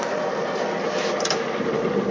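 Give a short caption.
LeBlond engine lathe running with a steady machine hum.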